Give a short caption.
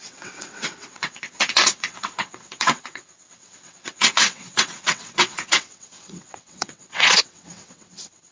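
A cat pawing and scrabbling at the edge of a quilt on a hard floor: scattered light scuffs and clicks.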